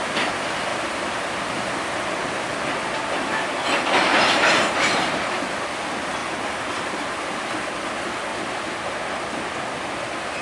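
Freight train of covered hopper cars rolling slowly through flood water over the track, the wheels churning and splashing steadily. A louder burst of clatter comes about four seconds in.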